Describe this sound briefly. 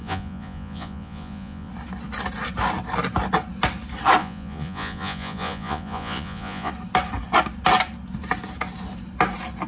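Kitchen knife cutting soft roasted poblano chiles into strips on a plastic cutting board: a run of irregular knife strokes and taps on the board, mixed with scraping rubs of the blade.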